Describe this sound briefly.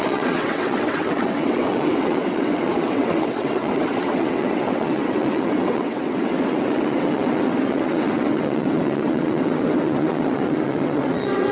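Freight train of Pertamina fuel tank wagons rolling past close by: a steady rumble and clatter of wheels on rail throughout.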